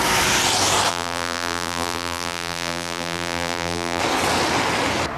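Road traffic driving past, with a vehicle going by loudest about a second in. The traffic noise cuts off suddenly near the end, leaving a quieter wind-like hiss.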